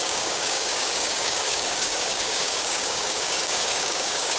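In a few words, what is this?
rain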